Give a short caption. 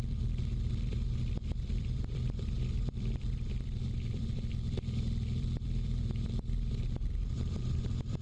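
Inflatable hovercraft's engine and caged propeller running under steady power as the craft glides over snow and ice, a loud, even drone with a deep hum.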